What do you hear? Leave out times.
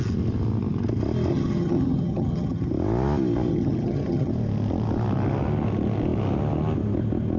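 Pit bike's small single-cylinder four-stroke engine being ridden hard, its pitch rising and falling again and again as the throttle is opened and closed.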